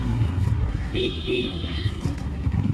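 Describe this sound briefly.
Outdoor road-traffic ambience: a steady low rumble of passing vehicles.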